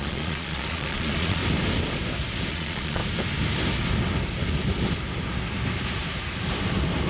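Beehive Geyser in full eruption: its jet of water and steam rushing steadily out of the cone, a loud, continuous roar with a deep rumble under a spray-like hiss.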